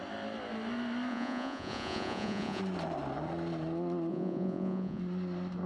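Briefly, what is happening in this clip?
Rally car engines driven hard through corners, one car after another, each revving up and dropping in pitch repeatedly on gear changes and lifts.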